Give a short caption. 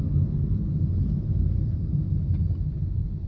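Low road rumble inside a moving car's cabin.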